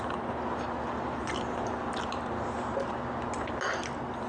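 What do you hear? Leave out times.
Fork and spoon clinking and tapping against a glass bowl as noodles are stirred and eaten, scattered single clicks over a steady low hum.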